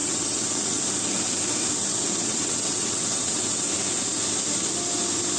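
Doughnuts deep-frying in hot oil in a frying pan: a steady sizzle as they are turned over with tongs.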